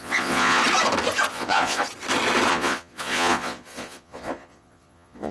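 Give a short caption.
Salted napa cabbage quarters being packed into a plastic pickling tub by hands in plastic gloves: rustling and crinkling of leaves and gloves against each other and the tub.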